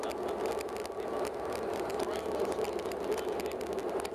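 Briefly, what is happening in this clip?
Steady cabin noise of a Bombardier Dash 8-Q400 turboprop taxiing: its Pratt & Whitney PW150A engines and six-bladed propellers running with an even drone and a low rumble beneath.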